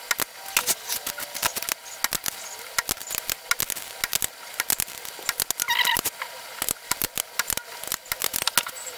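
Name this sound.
desoldering pump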